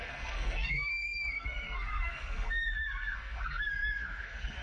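Riders screaming in a raft as it starts down an enclosed waterslide tube: about three short, high-pitched screams over rushing water.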